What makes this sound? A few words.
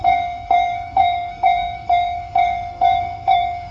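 freight train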